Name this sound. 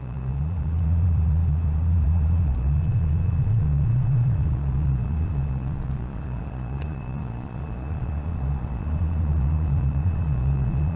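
engine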